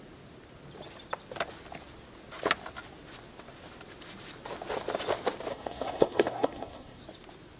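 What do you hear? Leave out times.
Rustling, clicks and knocks of diving gear being handled.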